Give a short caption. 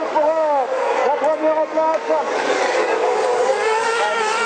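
Several autocross racing buggies running on a dirt track, their engines revving up and down through the gears in a continuous overlapping sound.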